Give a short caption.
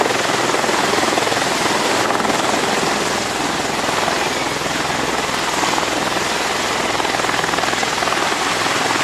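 V-22 Osprey tiltrotors running on deck and lifting off: a loud, dense rotor and engine rush with a steady low throb underneath.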